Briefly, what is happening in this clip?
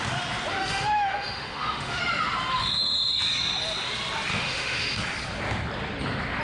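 Basketball dribbled and bouncing on a gym's hardwood court during play, with players and onlookers calling out over it in a large hall.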